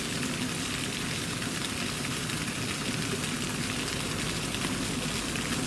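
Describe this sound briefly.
Steady splashing of a small fountain jet falling into a garden pond: an even, unbroken rush of water.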